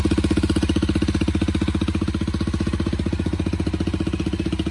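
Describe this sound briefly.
Jawa 42 Bobber's single-cylinder engine idling steadily and loudly through an open exhaust with the dB killer (baffle) removed, an even, unchanging beat with no revving.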